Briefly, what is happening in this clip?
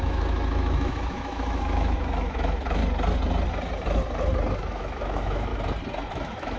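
Forklift engine running steadily as the forklift is driven.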